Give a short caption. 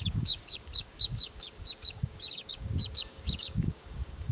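Pied kingfisher calling.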